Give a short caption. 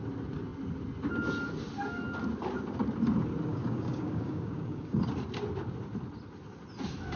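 Natural-gas-powered automated side-loader garbage truck running, with several short hisses from its brakes and lifting arm.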